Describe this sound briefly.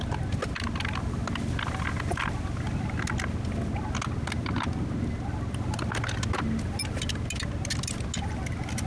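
Irregular small metallic clicks and clinks of a hand tool working the Allen bolts out of a motorcycle's chrome engine cover, over a steady low hum.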